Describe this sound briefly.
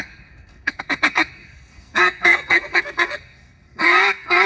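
Duck call blown in four runs of loud, quick quacks, the later runs longer and louder, calling to ducks overhead.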